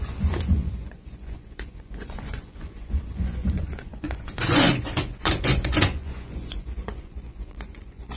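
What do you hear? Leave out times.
Paper and card being handled and pressed together, broken several times by short, loud, sharp rips of clear sticky tape being pulled off a dispenser and torn.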